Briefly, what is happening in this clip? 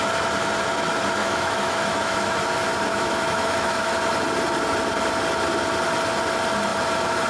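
Electric motor of a small drilling machine running steadily with its spindle turning, a steady whine of a few fixed pitches.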